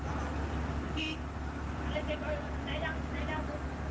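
Steady low rumble of vehicle engines and road noise, with people talking in between.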